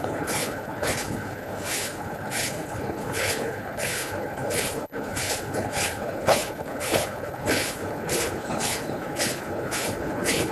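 Knife slicing cucumbers thinly, a faint crisp cut about twice a second in a steady rhythm.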